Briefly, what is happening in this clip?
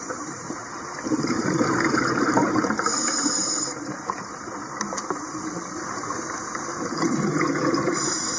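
Scuba diver breathing through a regulator underwater: a short hiss on each inhale.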